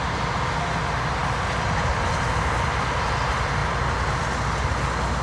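1920 Baldwin steam locomotive moving slowly with its short train: a steady low rumble and hiss, with no distinct exhaust beats.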